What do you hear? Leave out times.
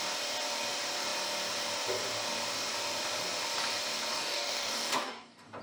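Milling machine running steadily during a lower-lug cutting pass on a 1911-pattern barrel.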